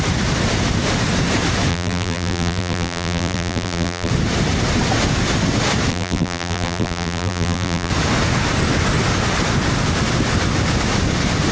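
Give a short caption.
Wind rushing over an outside-mounted microphone together with tyre and road noise from a car driving at speed: a loud, steady low rumble with a faint high-pitched whine above it.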